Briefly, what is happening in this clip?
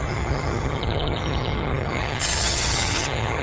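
Steady low workshop rumble with repeated hissing bursts.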